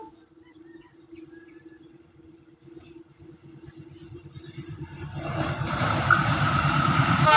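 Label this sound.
train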